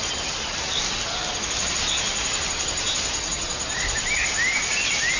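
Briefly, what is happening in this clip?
Crickets trilling.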